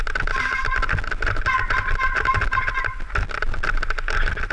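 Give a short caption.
Mountain bike rolling fast over a rough, stony trail, heard from a helmet-mounted camera: constant rattling and knocking as the wheels hit stones, over a low rumble of tyres and wind.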